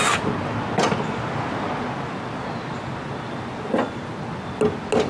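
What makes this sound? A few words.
power drill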